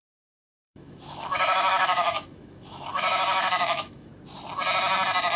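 Recorded sheep bleating from a children's sound board book's built-in speaker: three long, quavering bleats, each about a second long, starting after a second of dead silence.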